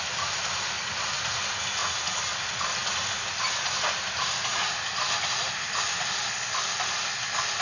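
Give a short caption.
Ty2-class two-cylinder 2-10-0 steam locomotive working under load.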